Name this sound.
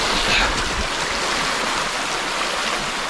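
creek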